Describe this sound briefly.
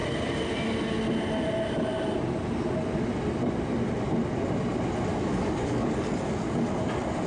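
Class 455 electric multiple unit running through the platform and slowing, its electric whine falling steadily in pitch under a continuous rumble and clatter of wheels on rails.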